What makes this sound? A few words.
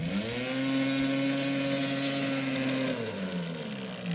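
model airplane engine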